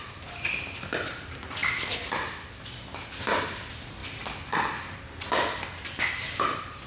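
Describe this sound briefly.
A long pickleball rally.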